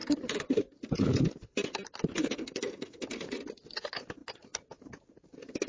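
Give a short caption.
Plastic string winder cranking a mandolin's tuning machines to slacken the strings: quick, uneven clicking and rattling from the winder and the gears. Underneath, the loosening strings ring and slide lower in pitch.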